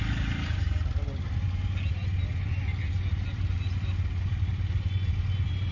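Auto-rickshaw engine running with a steady low drone, heard from inside the passenger cab, mixed with the engines of the surrounding traffic.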